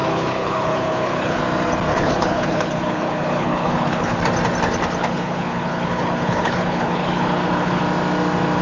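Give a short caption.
A Detroit Diesel two-stroke diesel engine running under load in the cab of a White 4000 truck as it drives slowly. The engine note is steady.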